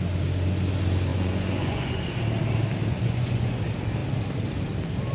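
Low steady hum of a motor vehicle engine running, shifting slightly in pitch about two seconds in.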